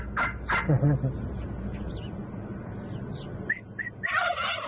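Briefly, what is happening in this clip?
A flock of domestic turkey toms gobbling while strutting in display.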